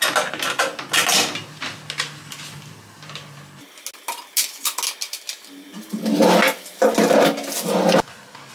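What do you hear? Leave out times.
A hair dryer and its cord being handled and put away.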